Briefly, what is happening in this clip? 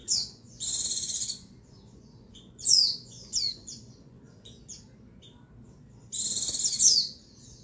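Female white-eye (pleci) calling.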